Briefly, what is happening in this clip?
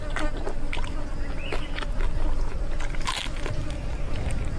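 A person eating roasted pig's head meat close to the microphone: chewing, with scattered sharp crunches and mouth clicks.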